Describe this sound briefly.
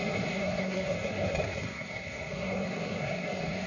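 Immersion blender motor switched on abruptly and running steadily in a tall cup of egg yolk and mustard, its pitch sagging briefly a few times as the blade loads. Oil is being drizzled in slowly to emulsify homemade mayonnaise.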